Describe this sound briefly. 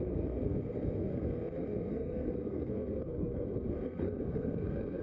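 Motorcycle engine running at road speed, steady and loud, under a heavy rush of wind over the microphone.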